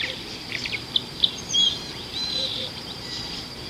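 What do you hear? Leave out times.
Wild birds calling by a river, in about five trains of rapid repeated chirps and scattered single calls, over a steady high-pitched insect drone.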